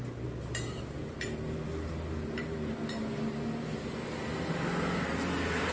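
Metal forks clinking against a ceramic plate several times while noodles are twirled and eaten, over a steady low background hum.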